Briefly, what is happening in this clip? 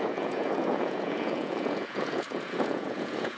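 John Deere 9460R four-wheel-drive tractor's diesel engine working under load as it pulls a loaded Bunning tri-axle manure spreader, along with the running gear of the tractor and spreader.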